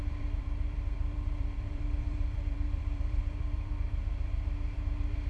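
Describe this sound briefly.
Steady low rumble with a constant droning hum and no sudden sounds: machinery noise of a ship under way at sea.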